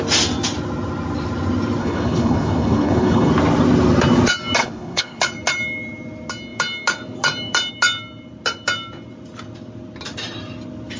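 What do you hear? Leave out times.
Sharp metal strikes on a steel tractor wheel rim mounted on a lathe, each one ringing on at the same few pitches, coming in quick runs of several strikes with short pauses between.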